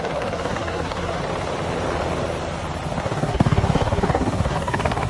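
Toy helicopter with its plastic rotor spinning: a fast, steady chopping whir that grows a little louder about three and a half seconds in.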